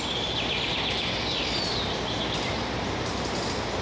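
Outdoor forest ambience: a steady background hiss, with a faint bird singing a short run of high notes in the first half.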